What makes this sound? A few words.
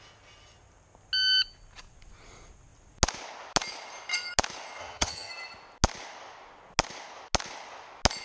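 pistol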